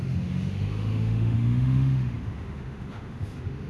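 A motor vehicle's engine hum, rising a little in pitch and growing louder, then fading away a little over two seconds in.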